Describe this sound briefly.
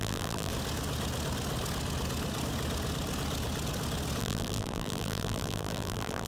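B-25 Mitchell bomber's Wright R-2600 radial engines running steadily at warm-up idle, a deep, even propeller-driven drone.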